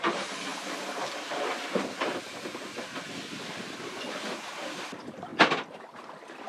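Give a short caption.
Sailboat under way at sea: a steady hiss of water and wind.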